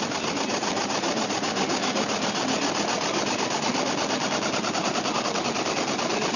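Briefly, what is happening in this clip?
Laser engraving machine marking a metal disc: a steady, rapid buzzing hiss as the beam works across the metal, with no break.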